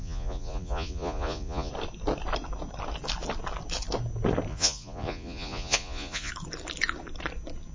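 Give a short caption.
A person chewing a mouthful of hakka noodles and macaroni, close-miked. It is a steady run of small wet clicks and smacks.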